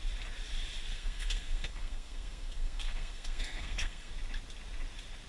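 Scattered light clicks and rustles from hands handling ice-fishing gear, over a steady low rumble.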